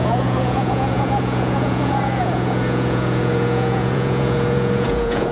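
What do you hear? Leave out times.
A New Holland 3630 tractor's diesel engine holds a steady high speed.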